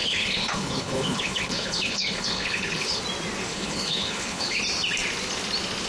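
Honeybees humming around an open hive, with small birds chirping in short bursts throughout and a sharp click under a second in.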